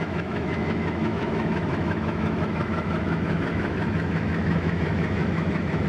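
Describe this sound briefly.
ALCo-built WDG 3A diesel freight locomotive's 16-cylinder engine chugging steadily as it hauls a freight rake.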